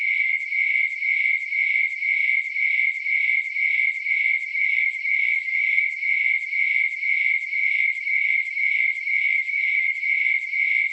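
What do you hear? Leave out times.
Crickets chirping steadily in an even, rapid rhythm, with a high, narrow-pitched chirp.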